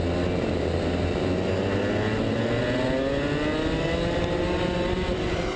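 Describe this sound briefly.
Rotax MAX 125cc two-stroke kart engines accelerating, heard from onboard a kart running in a pack.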